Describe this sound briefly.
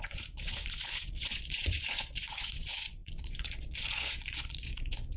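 Plastic wrap being crinkled and pulled off a small cardboard knife box, in quick irregular crackling rustles.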